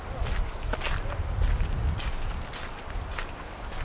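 Footsteps of a person walking at an even pace on a gravel footpath, about two crunching steps a second, over a steady low rumble.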